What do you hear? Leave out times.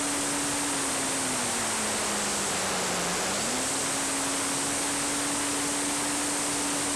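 Airflow rushing loudly over an onboard camera microphone on a Parkzone electric RC warbird in flight, with the steady whine of its electric motor and propeller.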